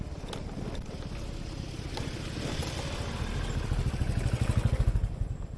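A motor vehicle's engine running on the move, a steady low rumble that grows louder about four seconds in. A wash of hiss rises and fades in the middle.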